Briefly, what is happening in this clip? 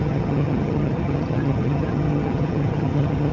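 Airliner cabin noise in flight: the steady drone of the engines and rushing air, with a faint constant hum running through it.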